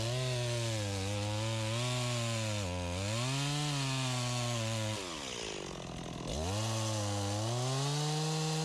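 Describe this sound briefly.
Chainsaw cutting into a grevillea trunk during felling. It starts with a low steady run.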